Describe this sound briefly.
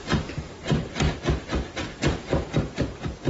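Kitchen knife mincing garlic on a wooden cutting board.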